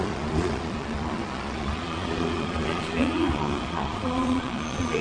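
Osaka Metro 66 series subway train running into an underground station platform and slowing, a steady rumble with a low hum.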